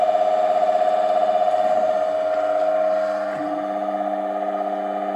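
Rebuilt ATB three-phase induction motor running on single-phase power through a 30 µF capacitor, with its new bearings fitted: a steady hum made of several fixed tones. A further lower tone joins about halfway through.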